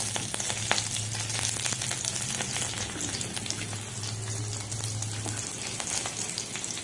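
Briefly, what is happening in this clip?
Green chillies sizzling in hot oil in a steel kadai, the sizzle slowly fading.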